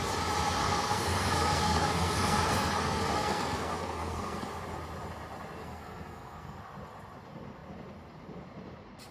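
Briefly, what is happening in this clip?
Passenger train passing through the station at speed.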